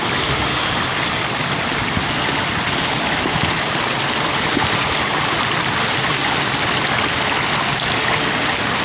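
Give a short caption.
Water sloshing and swishing around legs wading through a shallow ditch.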